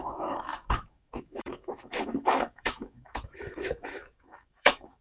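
Close-miked eating of cooked rooster chicken held by hand: biting and chewing, with wet mouth sounds and sharp clicks in an irregular run, loudest about a second in and just before the end.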